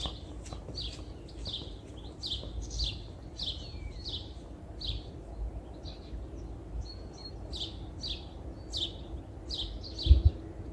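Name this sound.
bird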